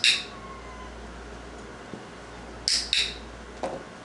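Hand-held dog-training clicker pressed twice, each press a sharp double click-clack: once at the start and again about three seconds in, marking the puppy's correct response for a food reward. A brief softer noise follows just before the end.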